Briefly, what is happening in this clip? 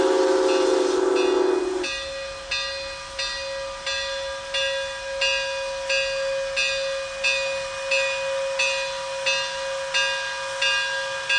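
Steam whistle of IAIS QJ-class 2-10-2 steam locomotive 6988 blowing long, short, long.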